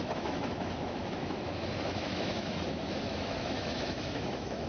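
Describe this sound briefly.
A CN freight train's tank cars and boxcars rolling past at close range: a steady rumble with the clatter of wheels over the rails.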